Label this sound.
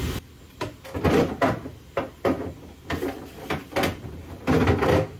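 knocks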